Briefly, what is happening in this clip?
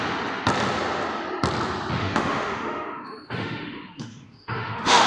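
Basketball dribbled and bouncing on a hardwood gym floor, with shots striking the backboard and rim. The thuds come irregularly, sometimes in quick runs, each echoing in the large hall.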